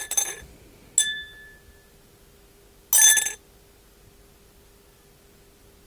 Sound effects > Objects / House appliances
Throwing a spoon into an empty glass
I throw an empty steel spoon into an empty glass. This audio is presented exactly as recorded, with no editing, processing, noise reduction or added effects
spoon, kitchen, glass